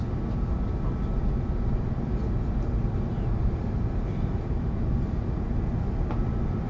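Airbus A330-200 airliner landing, heard inside the passenger cabin: a loud, steady rumble of engines and airflow.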